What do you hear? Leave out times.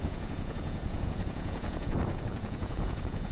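Boeing CH-47 Chinook tandem-rotor helicopter running on the ground while warming up: its twin turboshaft engines give a steady high whine over a dense rotor rumble.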